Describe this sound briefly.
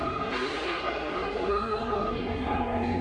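Metrolink diesel locomotive approaching with a low engine rumble that grows steadily louder.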